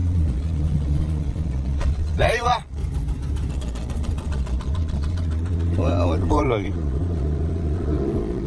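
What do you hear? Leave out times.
Car driving on a rough dirt road, heard from inside the cabin: a steady low rumble of engine and tyres.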